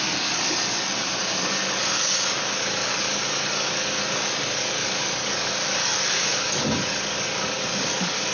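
Steady background hiss, with a brief swell about two seconds in and a faint soft knock past the middle.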